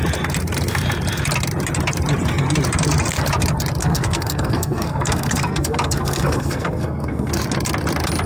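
Vehicle driving over a rough dirt track, heard from inside the cabin: a steady low engine and road rumble with many small rattles and knocks as it bounces over the ruts.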